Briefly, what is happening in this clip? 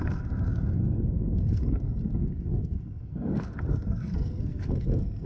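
Mountain bike rolling fast down a dry, loose dirt and gravel track: tyres crunching over the surface and the bike clattering with sharp knocks over bumps, under a steady low rumble.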